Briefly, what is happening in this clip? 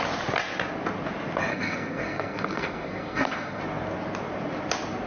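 A series of light metallic clicks and knocks with a short rattle as a wire cooling rack is handled and set down on a kitchen counter.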